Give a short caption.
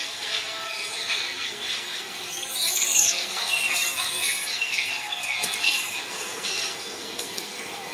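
Birds chirping and calling, many short chirps and quick whistled sweeps.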